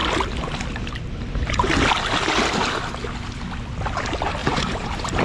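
Irregular water splashing and sloshing, with small clicks and knocks mixed in.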